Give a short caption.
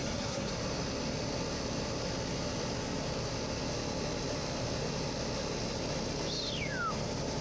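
Outdoor air-conditioner condenser unit running, a steady fan and compressor hum.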